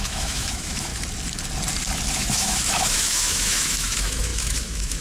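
Water splashing and sloshing as a fish trap is handled and opened, with a few light knocks. The splashing swells about three seconds in.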